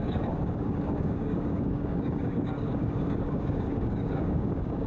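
Steady engine and road noise inside a transit bus cruising at highway speed, with a steady hum running underneath.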